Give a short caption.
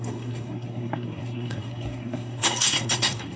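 Kitchen utensils and cookware clattering.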